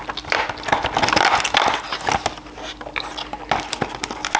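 Irregular crackling and crinkling of thin cardboard as fingers pry open the perforated doors of an M&M's advent calendar.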